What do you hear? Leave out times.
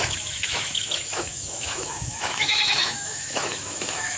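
Footsteps on dry ground strewn with straw and leaves as someone walks.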